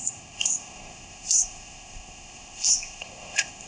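Computer keyboard keys being pressed: about six short, sharp clicks at irregular spacing as entries are typed and confirmed.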